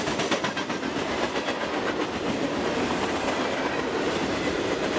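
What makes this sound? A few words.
freight train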